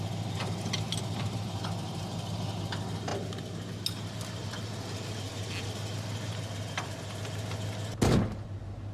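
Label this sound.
truck engine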